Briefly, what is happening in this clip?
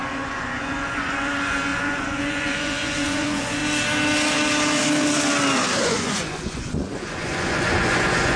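Racing snowmobiles running at full throttle down a drag strip in three runs.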